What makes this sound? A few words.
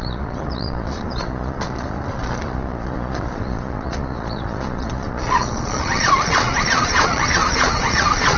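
ornithopter motor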